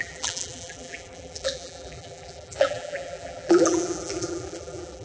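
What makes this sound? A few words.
water drip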